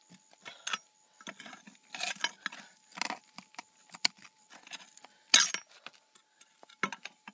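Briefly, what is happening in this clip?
Prospecting pick chopping and scraping into rocky creek-bed ground: irregular sharp metallic strikes and clinks of steel on stone and gravel.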